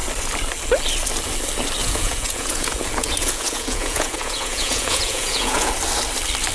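Mountain bike rolling along a dirt forest singletrack: tyres on the trail and the bike rattling with scattered clicks and knocks over bumps, under a steady low rumble.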